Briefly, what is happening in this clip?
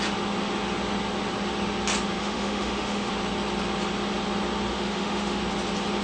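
A craft knife (X-Acto) cuts through foam board, heard as faint scattered ticks and scratches over a steady low electrical hum.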